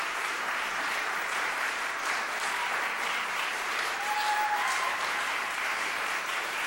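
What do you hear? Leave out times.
Audience applauding: a steady patter of many hands clapping that holds evenly throughout.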